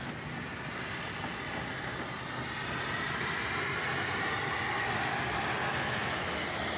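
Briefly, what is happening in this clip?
A car passing on a wet road.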